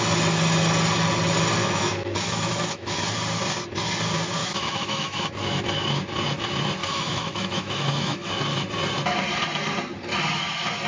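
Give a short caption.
Wood lathe running with a low hum while a gouge cuts into a spinning blank of glued pencils, making a steady scraping hiss.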